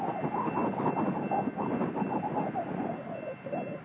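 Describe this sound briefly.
Gusty wind noise on the microphone with a railroad crossing bell ringing faintly.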